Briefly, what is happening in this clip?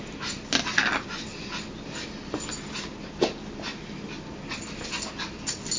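A small dog breathing and panting close by, with scattered sharp clicks like cutlery on plates.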